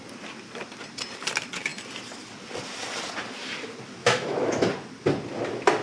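Scattered clinks and knocks of metal tools and parts being handled, with three louder knocks in the second half.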